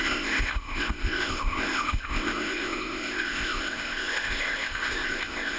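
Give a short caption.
Honda CR250's two-stroke single-cylinder engine revving up and down under load on a steep, rocky hill climb.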